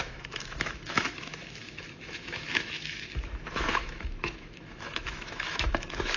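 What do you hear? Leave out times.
Plastic shrink-wrap crinkling and rustling as a cardboard trading-card box is unwrapped and opened, with foil packs handled and set down on the table.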